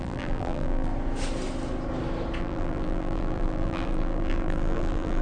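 New York subway D train running along elevated track: a steady hum of several tones over a rumble, with scattered sharp clicks from the wheels on the rails.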